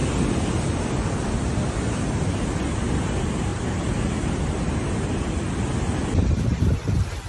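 Steady roar of a flood-swollen river's whitewater torrent churning past. Near the end it gives way to a quieter, gustier rushing noise.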